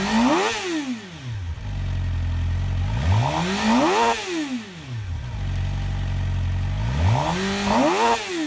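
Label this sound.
motorcycle engine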